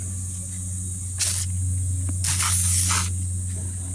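Small spray atomizer misting ferric chloride onto a pot: a short hiss about one and a half seconds in, then a longer hiss of nearly a second.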